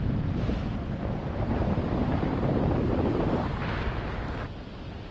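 Wind buffeting a camera microphone in paragliding flight, an uneven rushing noise that swells through the middle and drops off about four and a half seconds in.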